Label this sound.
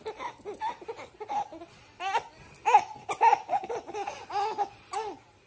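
baby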